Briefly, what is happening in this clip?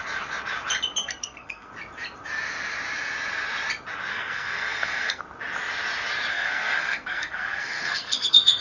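Baby cockatiels begging for food during hand-feeding: steady raspy calling throughout.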